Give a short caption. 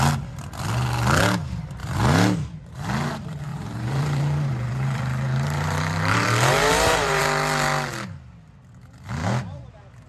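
Mud truck's big engine revving hard over and over, its pitch sweeping up and down as the tyres spin and throw dirt. Several short, sudden gaps break the sound.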